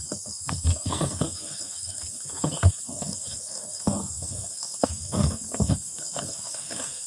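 Steady high-pitched chorus of insects, with scattered rustles and light knocks from equipment being handled in a plastic drum.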